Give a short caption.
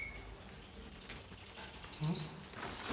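Emperor tamarins calling.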